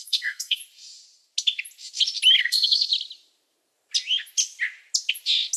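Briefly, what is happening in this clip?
Many birds chirping and twittering, with dense overlapping high chirps and short whistled notes, broken by a few brief pauses.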